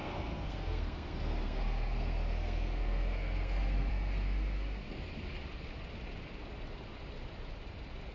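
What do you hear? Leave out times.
Car driving along a town street.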